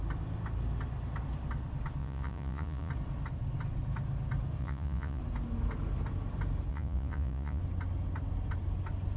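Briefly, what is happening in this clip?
Semi-truck's diesel engine running low and steady, heard from the cab.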